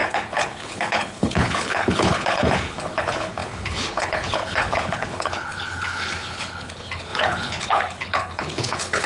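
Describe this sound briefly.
Sheets of paper rustling and being shuffled by hand on a table, with scattered small knocks and clicks.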